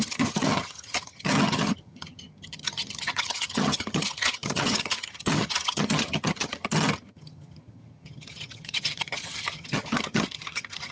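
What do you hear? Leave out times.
Plastic lip gloss tubes and lip balm packages clacking and tapping as they are handled and dropped into a plastic storage bin, with plastic wrappers crinkling.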